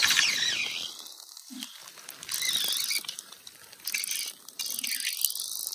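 Fly reel's click-and-pawl drag buzzing as line runs on and off the spool while a hooked rainbow trout is played, its pitch rising and falling several times with the speed of the spool. Rain patters throughout.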